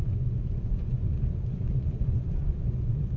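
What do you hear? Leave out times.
Steady low rumble of a car driving at low speed, heard from inside its cabin: engine and tyre noise on a paved street.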